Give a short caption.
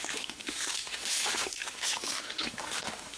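Two people chewing and crunching boneless fried chicken wings and celery close to the microphone, with many irregular sharp bites and crunches.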